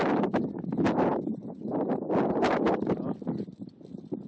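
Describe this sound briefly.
Wind buffeting the microphone.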